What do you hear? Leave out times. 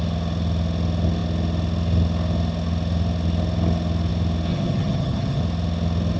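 Honda NC750X's 745 cc parallel-twin engine running at a steady, even pitch while riding, with no gear change or throttle change.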